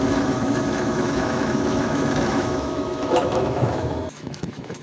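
Steady mechanical hum of building machinery with several held tones, cutting off suddenly about four seconds in; a few faint clicks and taps follow.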